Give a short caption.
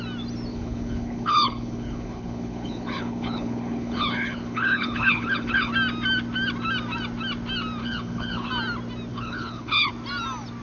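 A flock of birds calling, many short, overlapping honking calls.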